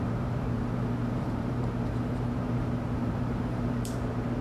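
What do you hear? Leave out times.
Steady, even machine hum with a low drone and hiss, like a running fan or motor in the workshop.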